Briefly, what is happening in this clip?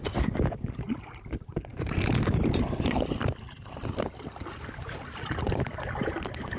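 Shallow seawater sloshing and splashing against the side of a wooden outrigger boat as a swimmer moves alongside it, with many small irregular splashes and knocks.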